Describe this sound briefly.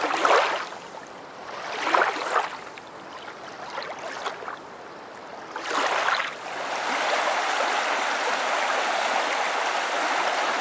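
Steady rush of running water with birds singing over it.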